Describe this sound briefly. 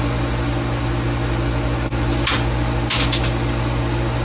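Sharp knocks and clatter of cookware and storage being handled while a pressure cooker is fetched. There are four knocks.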